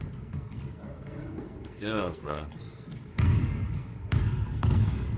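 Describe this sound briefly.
A basketball dribbled on a hardwood gym floor: irregular hard bounces, each ringing on in the echo of the large empty hall.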